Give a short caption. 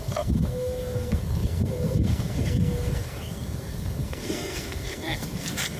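Scattered soft knocks and rustles from a phone being handled close to dry grass, with a few brief clicks.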